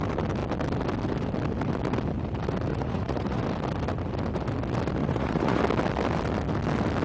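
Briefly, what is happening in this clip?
Steady wind and road noise from a car driving along, with wind buffeting the microphone.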